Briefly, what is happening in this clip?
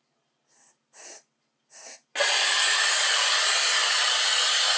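Power Coat 4 Pro powder coating gun blowing compressed air: a few short puffs.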